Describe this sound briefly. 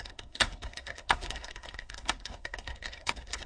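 Fast, continuous typing on a Cherry BFN-3 keyboard with Cherry solid-state capacitive (foam and foil) switches: a dense run of key strikes with a pretty deep sound.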